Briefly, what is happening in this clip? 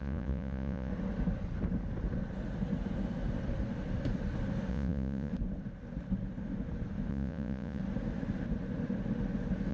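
Steady rush of wind buffeting a bicycle-mounted camera's microphone, mixed with tyre and road noise from a road bike riding fast in a racing pack.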